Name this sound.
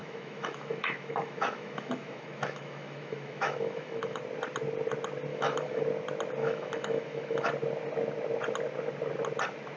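computer mouse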